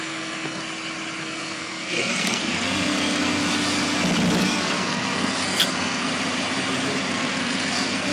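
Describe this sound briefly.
Hyundai 210LC-7 crawler excavator's diesel engine running steadily.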